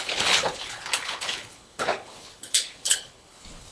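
Hands working among the cables and plastic connectors inside an open desktop PC case while reconnecting the hard drive: a rustling scrape, then three sharp clicks a little after two seconds in.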